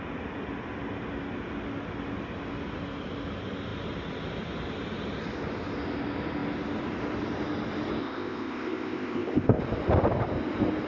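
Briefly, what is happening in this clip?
Freight train of an ET22 electric locomotive and hopper wagons rolling past close by: a steady rumble and rush of wheels on rail under a steady low hum.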